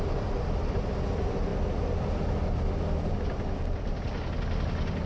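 Iveco truck's diesel engine running steadily at cruising speed, with road noise, heard from inside the cab.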